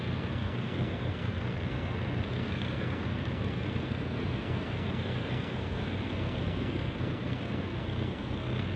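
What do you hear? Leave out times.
Avro Lancaster's four Rolls-Royce Merlin V12 engines running together steadily on the ground at low power, propellers turning, with a deep even drone that does not rise or fall.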